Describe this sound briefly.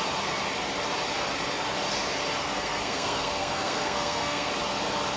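Sawmill line machinery running steadily: a Perun multi-blade circular saw machine and its roller conveyors give a continuous hum and whine.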